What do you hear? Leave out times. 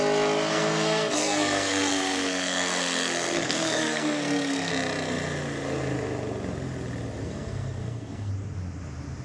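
Camaro's 376-cubic-inch LSX V8 on a chassis dyno, exhaust closed through a MagnaFlow muffler. It runs steadily at low revs.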